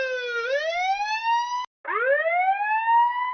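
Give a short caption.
Police siren wailing.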